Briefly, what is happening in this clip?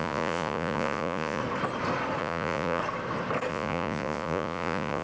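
Brill electric interurban car rolling along street track and pulling away, its running noise steady with scattered clicks from the wheels and track. Voices of passengers and onlookers come through at times.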